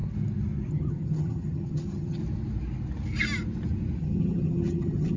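A car engine running with a low, steady rumble that gets louder about four seconds in. A brief high chirp sounds midway.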